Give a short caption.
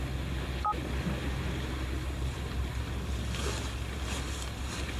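Sea waves washing against a rocky shore.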